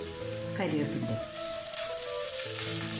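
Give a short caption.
Mustard seeds and sliced shallots sizzling and crackling in hot coconut oil, frying for a Kerala-style tempering as the shallots brown.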